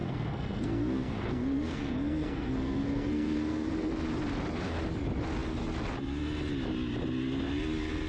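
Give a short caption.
Husqvarna motocross bike's engine revving, heard up close from a camera mounted on the bike. Its pitch rises and falls again and again as the throttle is opened and shut through the corners and straights.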